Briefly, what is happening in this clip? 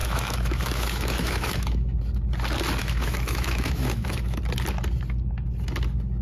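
Plastic and paper grocery bags rustling and crinkling as they are handled, on and off with short pauses.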